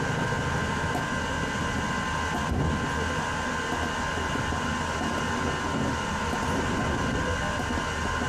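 Steady mechanical hum carrying a few fixed high-pitched tones, with a single thump about two and a half seconds in.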